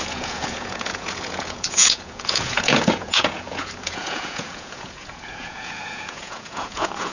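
Food wrapping crinkled and torn open by hand, with a few sharp crackles between about one and a half and three seconds in.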